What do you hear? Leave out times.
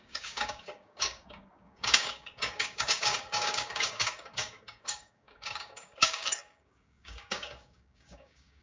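Metal wing-knob clamp bolts being unscrewed around a steel pressure pot's lid: a run of clicks, rattles and clinks as the knobs spin on their threads and the clamp arms swing and knock against the pot.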